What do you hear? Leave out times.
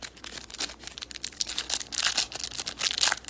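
Foil wrapper of a 2008 Upper Deck football card pack crinkling and tearing as hands rip it open.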